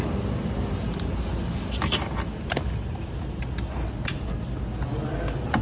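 Small clicks and taps of wiring connectors and plastic being handled under a car's steering column, about six of them scattered, the sharpest about three and a half seconds in, over a steady low rumble.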